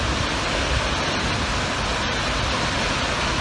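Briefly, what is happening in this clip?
Steady, unbroken rush of Emperor Falls, a large waterfall on the Robson River, heard from close by.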